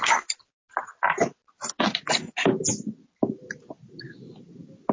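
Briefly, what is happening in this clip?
Close handling noise.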